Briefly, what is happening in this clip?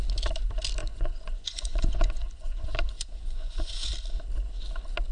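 Tree-climbing gear in use during a rope ascent: scattered clicks and knocks of carabiners, pulley and rope.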